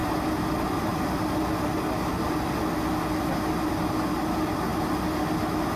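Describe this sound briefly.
Cabin noise of a Boeing 747-400 taxiing, its GE CF6-80C2 engines at idle: a steady drone with one low tone held throughout.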